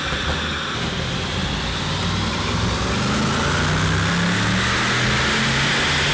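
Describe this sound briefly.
Mercedes-AMG S63's twin-turbo V8 pulling under load on a chassis dynamometer, revs climbing.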